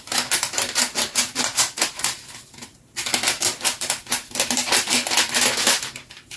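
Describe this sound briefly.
A foil sachet of powdered tamarind soup mix crinkling in rapid ticks as it is shaken and tapped to pour the powder out.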